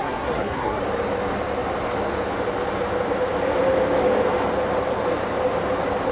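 OMAX abrasive waterjet cutting through half-inch aluminium, with the nozzle running under a noise-damping muff below raised water: a steady rushing hiss with a low hum and a faint high whine in it.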